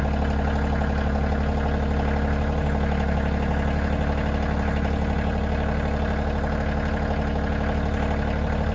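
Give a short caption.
Kioti CK2610 compact tractor's three-cylinder diesel engine running steadily while the tractor slowly moves a trailer hitched to its front loader bucket.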